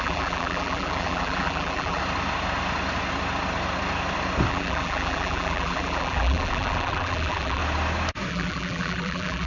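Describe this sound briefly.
Idling diesel engines of fire engines, a steady low running noise.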